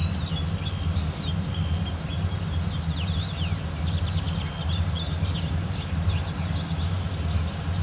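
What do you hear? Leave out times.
Steady low rumble of a distant 2TE10U diesel locomotive's 10D100 two-stroke opposed-piston engine idling, with songbirds chirping throughout.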